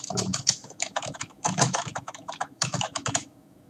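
Computer keyboard being typed on: a quick run of keystrokes that stops about three and a half seconds in.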